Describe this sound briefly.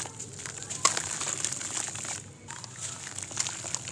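A wet sand-cement block crumbling in the hands over a basin of water: continuous gritty crunching and crackling, with crumbs splashing and water sloshing in the basin.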